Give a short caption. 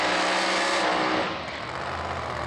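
Supercharged V8 of a blown Mustang drag car running loud at high revs during a burnout.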